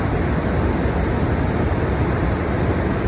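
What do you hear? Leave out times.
River water pouring over the drops of a stepped riverbed: a steady, unchanging rush.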